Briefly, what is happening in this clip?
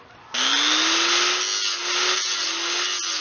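A hand file rasps across a steel hammer head in quick, even strokes.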